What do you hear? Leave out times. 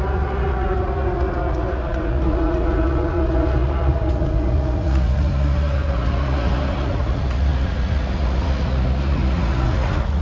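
Wind buffeting the microphone of a moving e-bike, a steady low rumble.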